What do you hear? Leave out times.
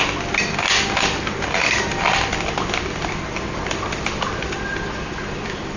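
3x3 Rubik's cube layers being turned by hand.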